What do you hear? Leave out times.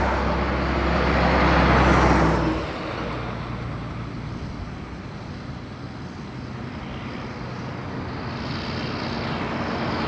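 Heavy lorries and other traffic passing on a highway.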